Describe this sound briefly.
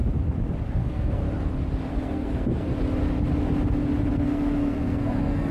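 Single Yamaha 300 V6 outboard on a center-console boat running at speed, a steady drone over the hiss of spray and wind buffeting the microphone.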